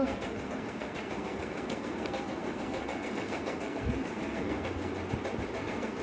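A steady mechanical whir running in the background, with a short pitched sound at the very start and a few faint low knocks.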